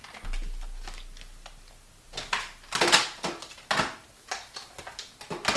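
Rummaging through craft supplies: a scattering of short clicks, taps and knocks as things are moved about on a counter. A low thud about half a second in fades away over a couple of seconds.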